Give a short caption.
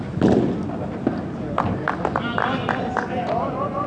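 A padel rally.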